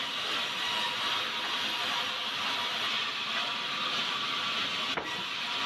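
Sawmill saw running and cutting into a log as it is fed through: a loud, steady, hissing whine, with a momentary break about five seconds in.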